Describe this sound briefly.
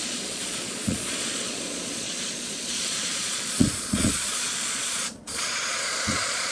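Veda WD-182 airbrush spraying paint.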